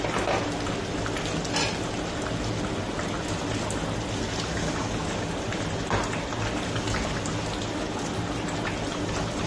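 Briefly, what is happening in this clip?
Egusi soup cooking uncovered in a stainless steel pot on a glass-ceramic hob: a steady bubbling hiss over a low hum.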